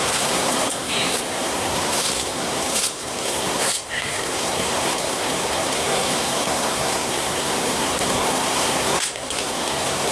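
Steady outdoor background hiss, broken by a few short, sharp clicks and rustles of gear being handled.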